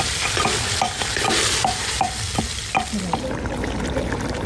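Fish frying in hot oil in an iron wok, sizzling steadily, while a metal slotted ladle strikes the pan with several ringing clinks as the pieces are stirred and lifted out. About three and a half seconds in the sizzle falls away to a faint hiss.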